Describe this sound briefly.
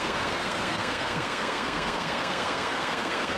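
Shallow creek water rushing and splashing over rocks in a stony streambed, a steady rush without a break.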